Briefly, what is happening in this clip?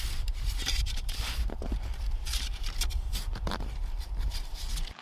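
Shovels scraping and scooping packed snow.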